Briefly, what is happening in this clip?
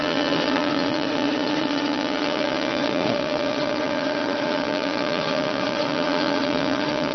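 E-Crane material-handling crane's machinery running, a steady hum made of a few steady tones over an even hiss.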